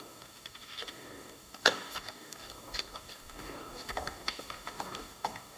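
Scattered light clicks and taps of small screws and door-handle parts being handled while the screws are readied with thread-locker, the sharpest click about two seconds in.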